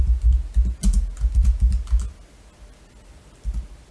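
Typing on a computer keyboard: a quick run of keystrokes for about two seconds, then a pause, with a few faint key taps near the end.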